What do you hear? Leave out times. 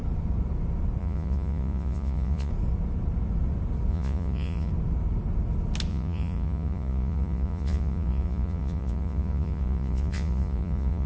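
Steady low rumble of running machinery, with scattered sharp clicks and taps of pliers, wire and a cable lug being worked at a truck battery terminal.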